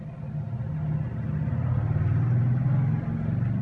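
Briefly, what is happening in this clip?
A passing motor vehicle.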